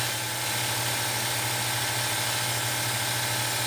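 Air compressor running with a steady low hum, supplying air through a hose into the spark plug hole to hold the valve shut.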